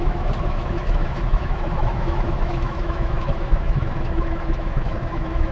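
Heavy trailer truck's diesel engine running steadily under way, with road noise and a faint steady hum.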